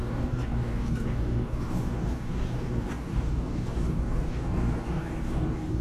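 Steady low rumble and hum of a metro train standing at an underground platform with its doors open, with a faint murmur and shuffle of a crowd boarding.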